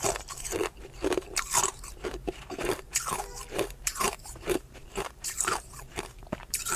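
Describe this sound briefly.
Hard ice cubes being bitten and chewed close to a microphone.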